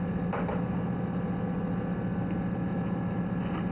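Little Giant circulated-air incubator's fan motor running with a steady low hum. A brief soft knock about half a second in.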